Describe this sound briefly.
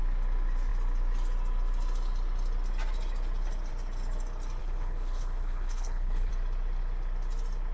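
A 2013 Freightliner Cascadia's diesel engine idling steadily, heard from inside the cab as a low, even rumble, with a few light knocks.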